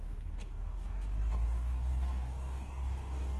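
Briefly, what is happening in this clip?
Cat 424B backhoe loader's diesel engine working under load, swelling and easing as the loader drives and lifts its bucket of soil.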